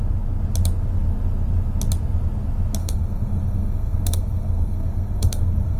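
Computer mouse button clicked five times, about a second apart, each click a quick press-and-release pair, while points are placed with Blender's knife tool. A steady low hum runs underneath.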